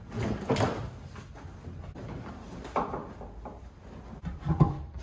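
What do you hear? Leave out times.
Truck-cab floor carpet and its felt insulation padding being pulled up and dragged out over the bare metal floor: irregular rustling and scraping that comes in several uneven bursts.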